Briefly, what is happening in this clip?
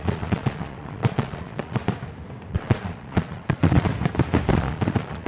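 Aerial fireworks going off in a rapid, continuous barrage.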